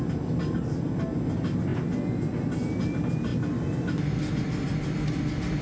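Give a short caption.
Steady cabin noise inside a Boeing 787-10 airliner during pushback and taxi: a constant rumble and hum.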